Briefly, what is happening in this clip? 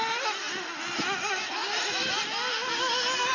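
Several 1/8-scale nitro buggies' small two-stroke glow engines revving and easing off as they race, their overlapping pitches rising and falling the whole time.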